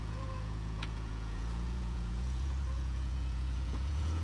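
Off-road vehicle engine running steadily at low revs, a deep hum that swells a little about two seconds in, with a single short click about a second in.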